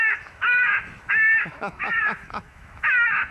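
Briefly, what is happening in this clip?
A crow-and-jackdaw scarer's horn loudspeaker playing recorded corvid alarm calls.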